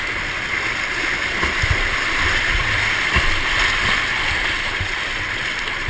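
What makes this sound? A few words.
river rapids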